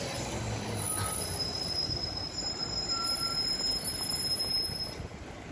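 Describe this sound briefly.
Articulated Van Hool trolleybus moving off past the camera among street traffic.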